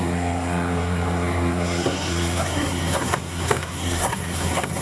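Diesel Kubota engine of a truck-mounted sealcoating unit running steadily. About two seconds in, the material pump kicks in, adding a hiss and regular clicks about twice a second as it cycles to charge the spray system through the open recirculation valve.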